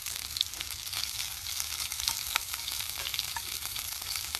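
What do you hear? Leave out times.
Sausages, bacon and diced potatoes sizzling in hot fat in a cast iron skillet, with stirring.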